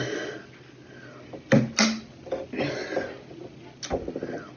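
A few sharp knocks and crackles from an emptied plastic water bottle being handled and set down on the table, the loudest two close together about one and a half seconds in and another about three and a half seconds in.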